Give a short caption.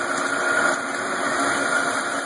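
Haas SL-30 Big Bore CNC lathe running a turning cut on a large ring workpiece: a steady machine noise with a constant whine, the cutting peeling off curled chips.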